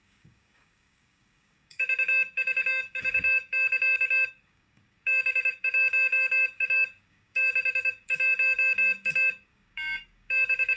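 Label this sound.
Morse code tone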